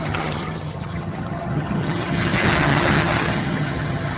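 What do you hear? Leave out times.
Small sea waves washing onto a sandy shore.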